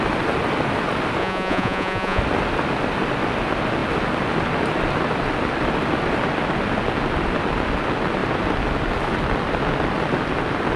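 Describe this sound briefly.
Heavy rain falling steadily on a wet road, a constant even hiss with no letup.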